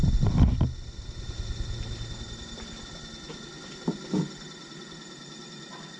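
Harbor Freight 12-inch disc sander's electric motor running. Its sound drops about a second in and then fades lower, under a steady faint whine. Two light knocks come a little after four seconds in.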